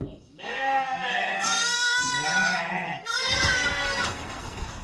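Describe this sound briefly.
Sheep bleating: two long calls that waver in pitch.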